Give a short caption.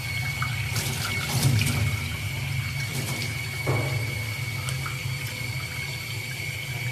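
Tap water running into a stainless-steel sink and splashing over a baby chimpanzee being bathed, with a steady high whine through the rush of water.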